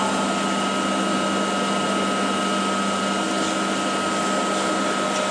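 Steady machine hum from a Biglia B301 CNC lathe standing at idle, with several steady tones over an even noise that doesn't change.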